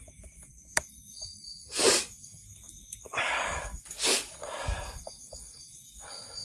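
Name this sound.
breathing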